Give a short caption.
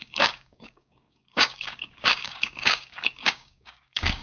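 Close-miked mouth sounds of a person eating malatang.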